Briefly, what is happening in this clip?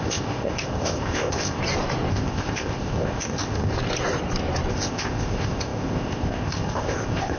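Close-miked biting and chewing of a large boiled egg coated in chili oil: many short, irregular wet clicks and smacks from the mouth, with squelching as the sauce-soaked pieces are handled in plastic gloves.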